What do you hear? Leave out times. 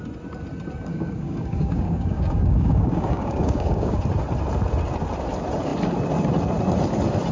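EZGo 36-volt electric golf cart driving over grass and gravel.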